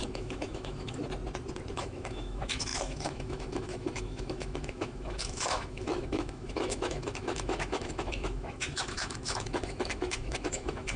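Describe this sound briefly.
Close-up eating sounds of a person eating by hand: wet chewing, lip smacks and clicks.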